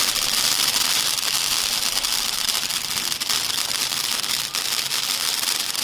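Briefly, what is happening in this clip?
Handheld firework fountain spraying sparks.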